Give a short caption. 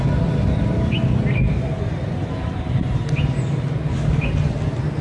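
Outdoor ambience.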